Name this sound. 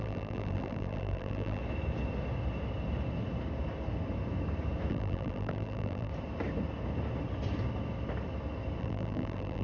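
diesel locomotive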